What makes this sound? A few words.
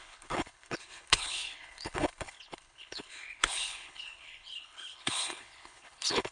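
heavy bag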